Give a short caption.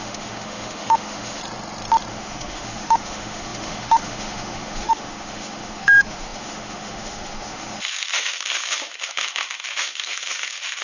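Old-film countdown intro effect.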